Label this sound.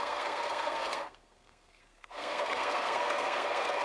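sewing machine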